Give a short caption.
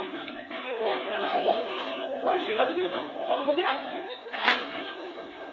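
Several people talking at once in indistinct chatter.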